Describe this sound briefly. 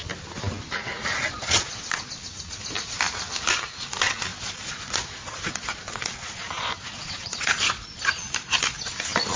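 Die-cut cardboard pieces of a 3D puzzle being punched out of their sheet: a run of irregular sharp pops and small tearing sounds of card, with rustling as the sheet is handled.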